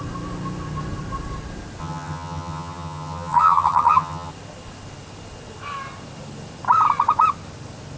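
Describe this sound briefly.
Zebra dove (perkutut) cooing.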